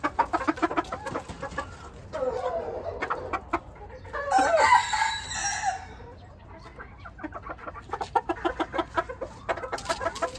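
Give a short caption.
Ko Shamo bantam gamefowl clucking in runs of quick, repeated calls.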